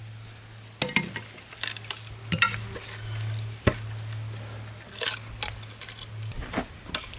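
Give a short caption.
Hatchet and axe strikes on green tan oak.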